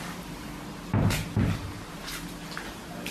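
Two heavy thumps about half a second apart, a little over half a second in, over a faint steady low hum.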